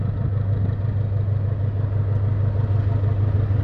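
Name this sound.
diesel locomotive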